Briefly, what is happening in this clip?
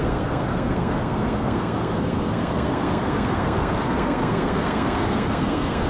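Surf breaking and washing on a beach in rough seas, a steady rushing noise, with wind buffeting the microphone.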